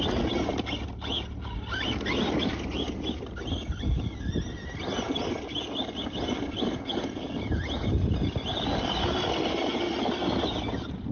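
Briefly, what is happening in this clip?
ARRMA Big Rock 6S RC monster truck's brushless motor whining high as it is driven hard and drifted on loose dirt. The pitch and loudness surge up and down with the throttle.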